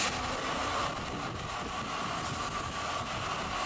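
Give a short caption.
Zürich tram running along a city street, heard through an open window.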